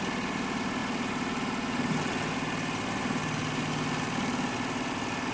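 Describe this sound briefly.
Automatic patch-pocket sewing machine with a Brother 7300 sewing head working through a cycle.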